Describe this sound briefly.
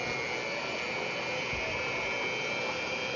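Electric hand mixer running at a steady speed, a high motor whine, its twin beaters working cream cheese and condensed milk in a glass bowl.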